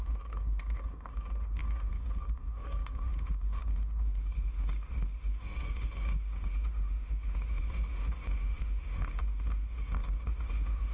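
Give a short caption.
Mountain bike riding over a rough dirt singletrack, heard through a camera mounted on the bike: wind buffeting the microphone with a heavy low rumble, and constant rattles and knocks as the bike jolts over the trail.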